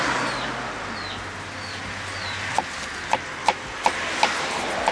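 Kitchen knife chopping on a plastic cutting board: sharp knocks begin a little before halfway and come about two or three a second.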